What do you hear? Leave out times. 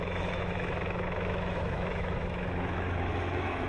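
Large helicopter hovering overhead, its rotor and turbine engines running steadily with a low drone.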